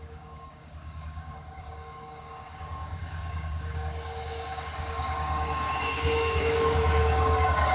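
Diesel locomotive approaching and running past at close range, hauling a train. It grows steadily louder: a deep engine rumble with steady whining tones over it.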